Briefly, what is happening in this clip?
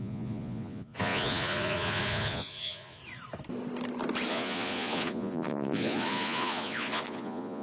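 A cordless drill-driver runs in four short bursts, each rising in pitch as it spins up, driving screws into the vinyl railing brackets.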